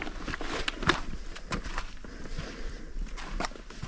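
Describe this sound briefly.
A hiker's footsteps on a dirt, gravel and rock forest trail, walking downhill.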